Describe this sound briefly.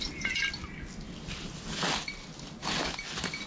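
A glass sap-collecting bottle and the tube tap in a birch trunk being handled: a handful of short light clinks and knocks, one ringing briefly like glass.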